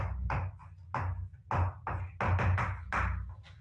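Chalk writing on a blackboard: a quick run of sharp taps and short scratching strokes, about a dozen in four seconds.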